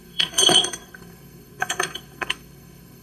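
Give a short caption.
A string of light taps and clicks.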